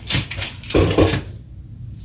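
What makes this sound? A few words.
handled objects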